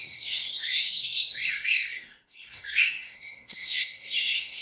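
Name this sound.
cockatiel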